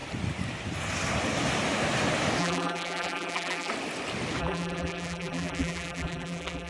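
Small ocean waves breaking and washing up on a sandy beach: a steady surf wash that swells about half a second in. Wind rumbles on the microphone underneath.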